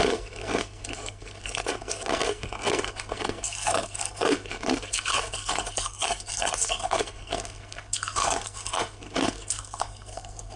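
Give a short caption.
Hard ice crunched and chewed between the teeth.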